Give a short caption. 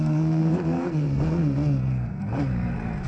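Off-road motorcycle (dirt bike) engine revving up and down again and again as the rider works the throttle and gears, with scattered knocks and clatter from the bike bouncing over rough ground.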